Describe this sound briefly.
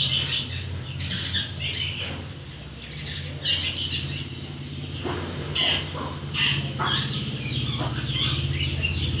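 Caged long-tailed shrike (cendet) calling.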